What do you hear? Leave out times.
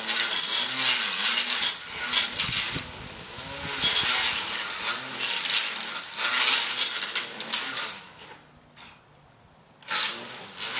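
Manual push reel mower cutting tall grass: its spinning reel blades whir and click against the bed knife, and the whir rises and falls in pitch with each push stroke. The grass rustles as it is sheared. The mowing stops briefly a few times.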